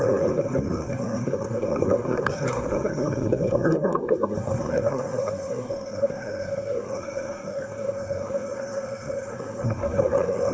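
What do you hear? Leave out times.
Underwater sound: air bubbling and gurgling from sea-walking diving helmets, over a steady drone. The bubbling swells and fades several times.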